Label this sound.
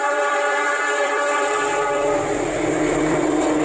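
train horn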